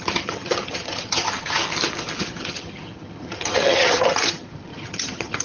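Soft crinkling and rustling of clear plastic wrapping as wrapped planners and notebooks are shifted and lifted out of a cardboard box. There is a louder burst of crinkling about three and a half seconds in, then a few light ticks near the end.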